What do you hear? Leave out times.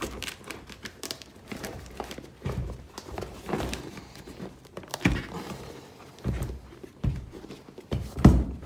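Close handling noise of bench work on the boots.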